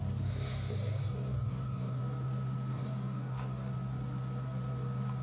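A steady low hum with a faint, thin higher tone above it. A brief rustle comes about half a second to half a second in, and a few faint ticks follow.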